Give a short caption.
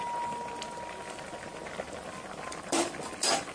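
A metal spoon clinks and scrapes against a stainless steel plate, with many quick strikes that ring, as dry fish is mashed into hot water.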